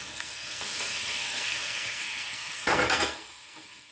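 Boiled vegetables and their water poured into a hot kadhai of tamarind-water rasam base, with a steady sizzling hiss. About three seconds in comes a brief loud clatter, and then it quietens.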